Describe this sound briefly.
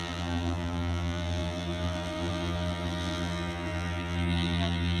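Electric RC 3D helicopter flying aerobatics.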